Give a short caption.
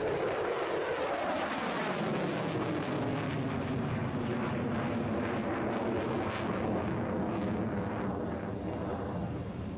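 Loud jet noise from a Eurofighter Typhoon's twin EJ200 turbofans as it flies past.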